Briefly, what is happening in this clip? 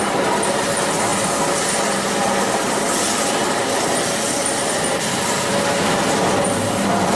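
Wet stone-floor grinding machine running: a 3-horsepower electric motor drives the grinding stones across a wet stone floor, giving a steady, loud mix of motor hum and grinding noise.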